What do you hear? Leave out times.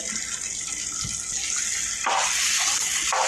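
A spatula stirring moong dal halwa in a pan.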